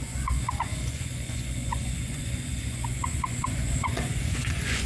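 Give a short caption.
Frogs calling.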